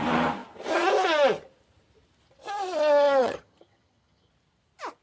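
Elephant calf calling three times, each a pitched call under a second long that falls in pitch, followed near the end by two very short, higher calls.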